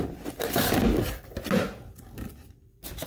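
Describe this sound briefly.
Paper packing crinkling and rustling in irregular bursts, with some tearing and small knocks, as a toy footlocker is unpacked from its box.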